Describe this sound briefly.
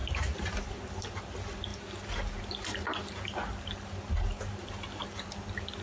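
Small plastic cups of acrylic paint being picked up and set down on a tabletop: faint clicks and taps.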